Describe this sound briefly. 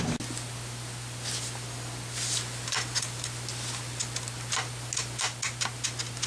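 Irregular sharp clicks and taps of tools and parts being handled while a Geissele SMR handguard is fitted to an AR-15, over a steady low hum.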